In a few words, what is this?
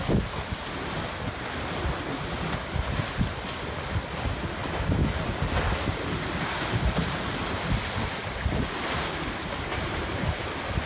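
ocean waves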